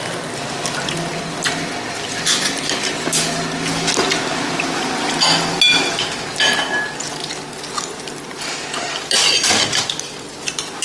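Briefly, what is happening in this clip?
Metal spoon and fork clinking and scraping against a white bowl as a bowl of noodles and herbs is mixed, in irregular clinks, some with a short ringing tone.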